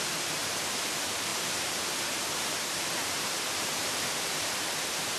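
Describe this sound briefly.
A mountain brook rushing and cascading over rock ledges in a narrow granite gorge: a steady, unbroken rush of water.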